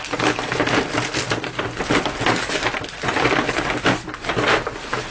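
Plastic shopping bag crinkling and rustling as items are pulled out of it, an irregular run of crackles. It is very noisy.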